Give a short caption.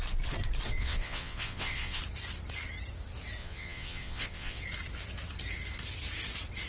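Wet mud mixed with straw being handled and packed, a stream of crackly, squelchy clicks.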